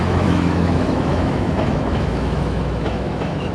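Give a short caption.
WAP-5 electric locomotive horn sounding in a shrill, cuckoo-like pattern: one short high note.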